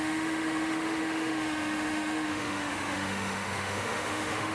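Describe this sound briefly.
McLaren 675LT's twin-turbo 3.8-litre V8 idling, its pitch wavering slightly.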